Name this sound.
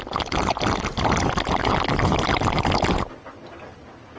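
water bottle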